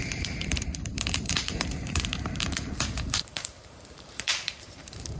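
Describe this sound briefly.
Wood campfire crackling with dense, rapid sharp pops.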